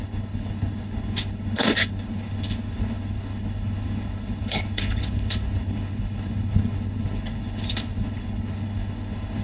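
Steady low hum with a few short, faint clicks; the loudest is a brief rustling burst about two seconds in, with another sharp click about five seconds in.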